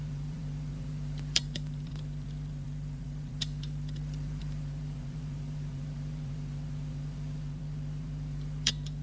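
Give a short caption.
Steady electrical mains hum with no speech, broken by about seven short, sharp clicks spread at uneven intervals.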